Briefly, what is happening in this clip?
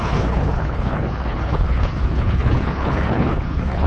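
Motorcycle running at riding speed, its engine drone buried under a steady, heavy wind rumble on the microphone.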